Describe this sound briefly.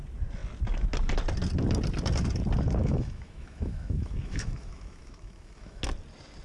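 Wind buffeting the microphone while a downhill mountain bike rolls over paving and road.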